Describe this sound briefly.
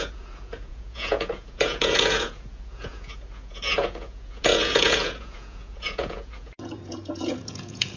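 Stainless steel bowl pawed by a cat, scraping and clattering on a wooden floor in about six separate strokes.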